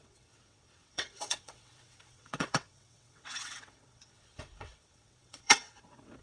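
Spatula tapping and scraping lumps of lard into a nonstick frying pan: a series of short knocks and clinks with a brief scrape about three and a half seconds in, and a sharper knock about five and a half seconds in.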